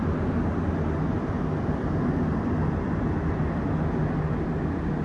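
Rubber-tyred Montreal Metro train running, a steady rumbling noise with a low steady hum beneath it that drops out briefly near the end.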